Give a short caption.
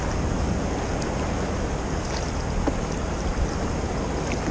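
Small waves lapping against a sea kayak's hull with a steady hiss of wind, and a few faint ticks.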